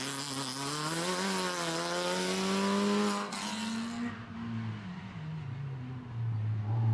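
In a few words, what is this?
race car engine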